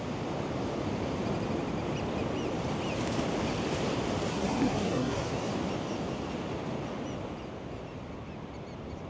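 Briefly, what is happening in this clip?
Ocean surf breaking and washing up a sandy beach, rising in two long surges.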